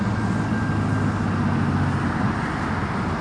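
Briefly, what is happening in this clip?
Steady traffic noise from cars and trucks passing on a highway.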